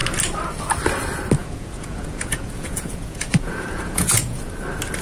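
Scattered small metallic clicks and taps of a motorcycle battery's terminal bolts and wire ends being handled and fitted by hand, the sharpest click near the end.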